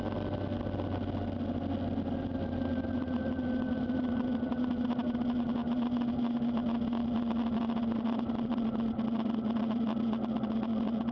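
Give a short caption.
Honda CB400 Super Bol d'Or's inline-four engine running at a steady cruise, with wind and road noise.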